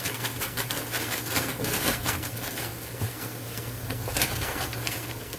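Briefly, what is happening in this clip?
Newborn Cavalier King Charles Spaniel puppies nursing: a run of small wet suckling clicks, mixed with soft cooing vocal noises from the puppies.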